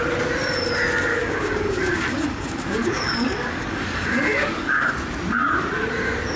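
Crows cawing repeatedly, with thin, high, falling chirps from small birds and two long rising-and-falling lower calls. A single sharp click near the end.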